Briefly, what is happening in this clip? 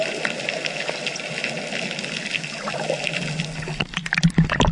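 Water heard with the microphone underwater: a steady muffled rushing with small clicks and bubbling.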